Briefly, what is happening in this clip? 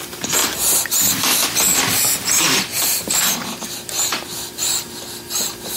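A baby snuffling and breathing noisily through the nose while eating, in short repeated breaths, with a few soft clicks in between.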